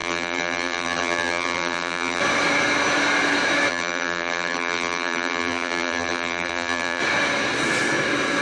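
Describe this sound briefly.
Pullman-Standard R46 subway car running, heard from inside.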